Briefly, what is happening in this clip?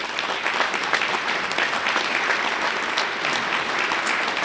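Audience applauding: many hands clapping at once, breaking out suddenly and holding steady.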